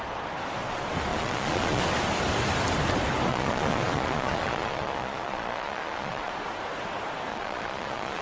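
A steady rush of wind and sea waves, swelling louder for a few seconds about one and a half seconds in.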